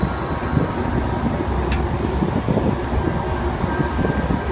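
Amtrak Pacific Surfliner diesel locomotive running as it rolls slowly light engine: a steady low engine rumble with a faint high whine over it.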